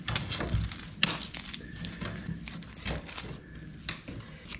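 Old newspaper, stuffed into the gap behind a floor trim, being pulled out by hand. It crinkles and tears in irregular crackles.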